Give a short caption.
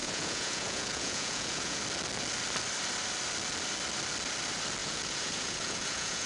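Motorcycle cruising at a steady speed: the engine runs evenly under a constant rush of wind noise on the bike-mounted microphone.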